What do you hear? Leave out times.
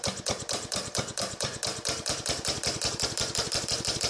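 A chainsaw's two-stroke engine converted to run on compressed air at about 40 psi, chuffing in even puffs of exhaust air as the solenoid valve admits air on each stroke.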